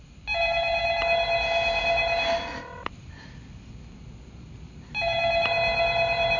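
A telephone ringing twice, each ring about two seconds long with a gap of about two and a half seconds between them.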